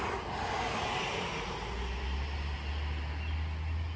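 Road traffic on a wet street: a steady hiss, with a low engine hum that comes in about halfway and holds.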